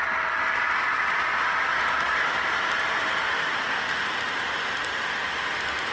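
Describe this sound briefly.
HO-scale model freight cars rolling past on the layout's track, a steady rolling hiss of small wheels on rail.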